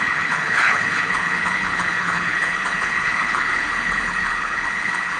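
HO-scale model railway with a model steam locomotive on its turntable: a steady hiss with a faint high whine, and one sharp click about half a second in.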